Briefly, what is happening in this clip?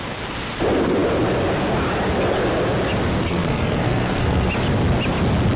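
Steady rushing noise with a few faint, short high peeps.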